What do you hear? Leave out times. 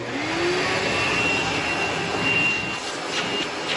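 A few handling clicks.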